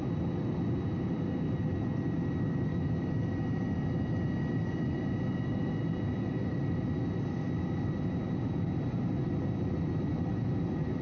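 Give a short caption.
Steady in-flight noise of an Airbus A321-211 airliner: a constant rush of engine and airflow noise with a few faint, steady whining tones above it.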